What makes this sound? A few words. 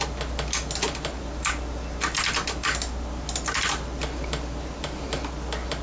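keyboard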